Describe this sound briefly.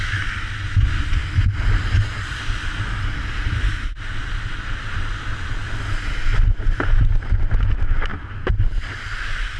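Wakeboard skimming across lake water behind a cable tow, a steady hiss of spray over heavy wind rumble on the action camera's microphone.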